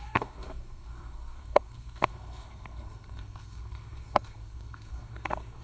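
Two-week-old miniature dachshund puppies suckling at their mother's teats: irregular wet sucking and smacking clicks, a few of them sharp.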